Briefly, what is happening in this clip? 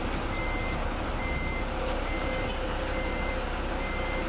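Heavy truck diesel engines running steadily.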